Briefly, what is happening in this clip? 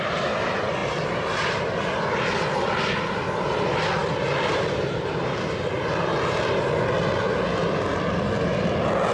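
Blue Angels F/A-18 Hornet jets flying low past, a loud rushing jet noise that swells as they pass, with sweeping shifts in pitch.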